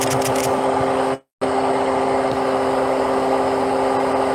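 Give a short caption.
Steady mechanical hum of a running car heard inside the cabin, a few held tones over a rushing noise.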